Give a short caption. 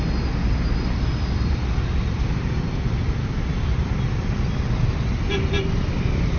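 Steady traffic noise of cars and motorbikes on a rain-wet road, the rush of engines and tyres.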